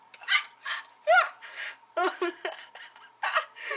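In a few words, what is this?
person coughing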